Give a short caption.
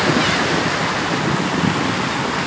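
Small Gulf waves breaking and washing up the beach: a steady rush of surf that swells and eases.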